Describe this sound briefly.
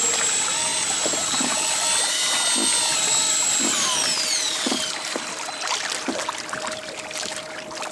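Daiwa Seaborg electric fishing reel whining as it winds in line with a hooked fish.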